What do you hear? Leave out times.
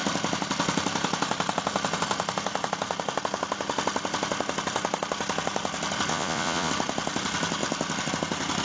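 Tamping rammer with a Honda GX100 four-stroke single-cylinder engine running.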